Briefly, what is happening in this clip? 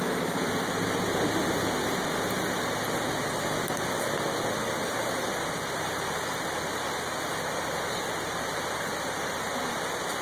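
Steady hiss of outdoor background noise.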